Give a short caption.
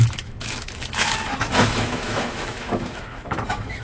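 Trading card packs being torn open and handled: wrappers crinkling and ripping, with irregular clicks and taps of cards being flipped and set down.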